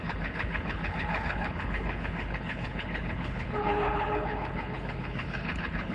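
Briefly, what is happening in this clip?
WDM3A diesel locomotive chugging as it hauls ICF coaches, with wheels clacking over rail joints and the coaches rattling.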